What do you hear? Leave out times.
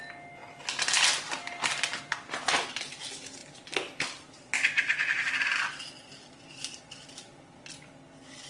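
Kitchen handling sounds: scattered clicks and knocks as dry spices and small pieces go into a small glass bowl on a wooden cutting board.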